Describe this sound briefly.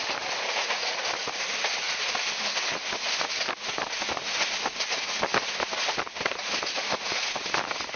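Train running at speed, heard from inside a carriage: a steady rush of running noise broken by frequent short clicks and clatter of the wheels over the rails.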